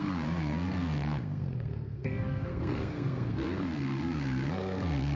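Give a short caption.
KTM 450 SX-F four-stroke single-cylinder motocross bike revving hard, its pitch climbing and dropping repeatedly as the throttle is opened and shut through the gears. The sound breaks off and changes abruptly a few times.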